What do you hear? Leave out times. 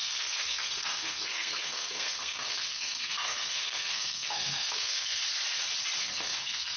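Broiler chicken pieces shallow-frying and browning in a little oil in a stainless steel pan, a steady sizzle. A few sharp clicks come as a utensil knocks against the pan while the pieces are turned.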